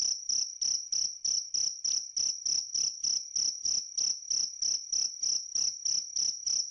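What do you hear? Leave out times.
A cricket stridulating, its raised wings rubbing together: a loud, high-pitched chirping made of rapid, evenly spaced pulses that runs on without a break.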